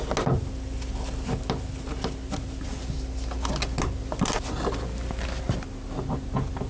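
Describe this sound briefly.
Torx screwdriver backing a screw out of a dishwasher's metal tank wall: faint scattered clicks and scrapes of the bit and screw.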